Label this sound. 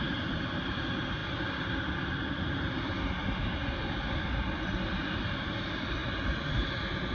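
jet engine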